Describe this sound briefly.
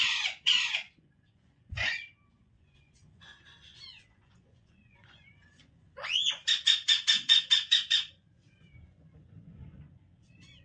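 Newborn kitten crying: a run of shrill, high mews, some starting with a rising squeal and breaking into rapid pulses.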